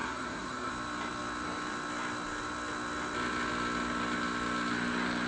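Model diesel locomotive's electric motor humming faintly as it creeps along the track at low speed under DCC control. Its whine grows a little louder about three seconds in.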